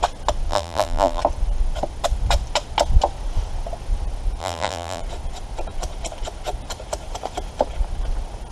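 A quick, irregular run of sharp taps and knocks, dense for about four seconds and then thinning out, over a low wind rumble on the microphone.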